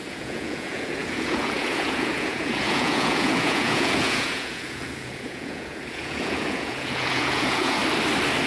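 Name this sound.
waves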